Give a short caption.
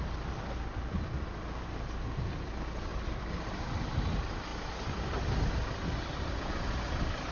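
Outdoor ambience dominated by wind rumbling on the microphone, a steady low buffeting.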